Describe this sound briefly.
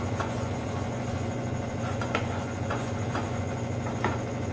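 Thick curry gravy simmering in a pot.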